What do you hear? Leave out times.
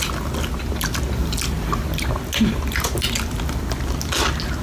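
Two people biting and sucking on orange wedges close to the microphone: sharp wet smacks and chewing clicks at irregular moments.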